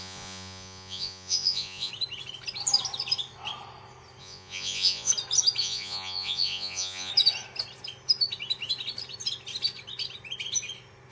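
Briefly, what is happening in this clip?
A young cage songbird in its first year singing long runs of rapid, high twittering chirps. It pauses briefly a few times.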